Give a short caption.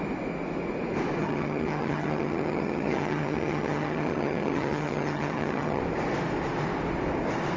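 Moscow metro train running in the station.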